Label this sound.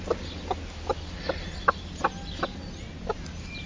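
chicken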